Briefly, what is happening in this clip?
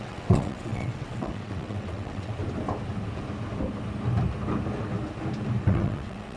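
Rear-loading refuse truck's diesel engine and hydraulics running steadily while the bin lift and packing mechanism work after tipping two wheelie bins. Sharp metal clanks and knocks come several times.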